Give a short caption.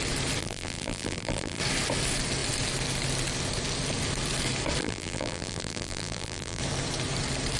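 A spoon clinking and scraping against a cooking pot as biryani filling of fried onion, vegetables and spices is added onto the rice. A handful of sharp clinks comes over a steady faint sizzle.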